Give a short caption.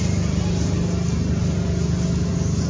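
A steady low engine drone.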